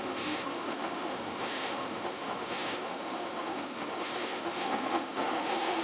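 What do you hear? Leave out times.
Repeated short bursts of compressed air hissing from a hand-held hose, blowing chips out of a slot being milled in cold-rolled steel. Under them is the steady running of the milling machine.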